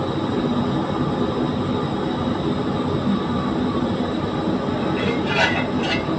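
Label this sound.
spatula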